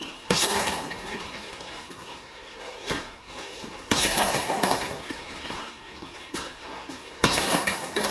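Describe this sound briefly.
Boxing gloves striking a Leone heavy bag in rapid combinations.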